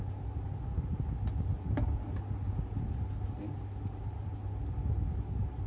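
Steady low rumble throughout, with two light clicks about one and a half and two seconds in as a tool works at the microwave oven transformer's terminal.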